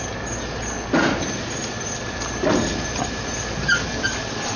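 Halved green bell peppers set down on a gas grill's metal grate: a few light knocks and clatters, the sharpest about a second in and another near the middle, with a short squeak near the end. A faint steady high tone runs underneath.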